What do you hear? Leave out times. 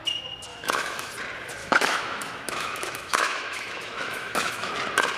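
Pickleball rallies: repeated sharp pops of paddles striking a plastic pickleball, and the ball bouncing on the hard court, echoing in a large indoor hall. Indistinct voices carry on in the background.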